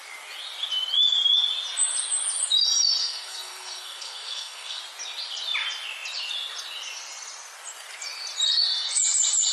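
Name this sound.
songbird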